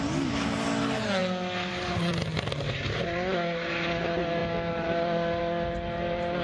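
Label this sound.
rally car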